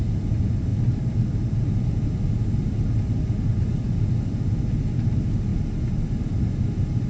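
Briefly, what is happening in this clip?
Boeing 777-300 heard from inside the cabin in flight: a steady, deep rumble of engines and airflow.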